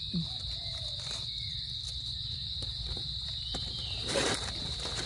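Steady high-pitched chirring of insects in the forest, with a brief rustle of leaf litter about four and a half seconds in.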